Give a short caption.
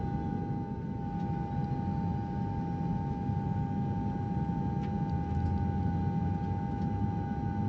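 Jet airliner cabin noise in cruise: a steady deep rush of engine and airflow, with a steady high whine on top.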